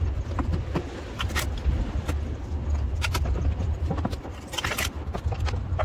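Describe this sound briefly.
Scattered clicks, knocks and rattles of hand tools and parts being handled in a car's engine bay, with a few short squeaks, over a low steady hum.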